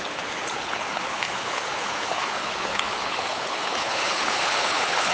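Steady noise of busy city street traffic, tyres and engines with scattered small clicks, growing louder near the end as a truck passes close.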